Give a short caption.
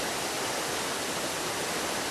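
Mountain stream rapids: white water rushing steadily over rocks in an unbroken, even rush.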